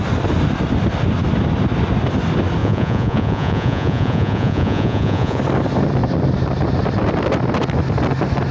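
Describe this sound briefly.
Wind rushing over the microphone at the open side window of a large vehicle at motorway speed, over steady tyre and road noise and a low engine hum, carrying on as the vehicle drives into a road tunnel.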